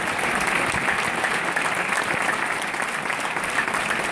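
A large concert audience applauding steadily, many hands clapping in a dense, unbroken roll.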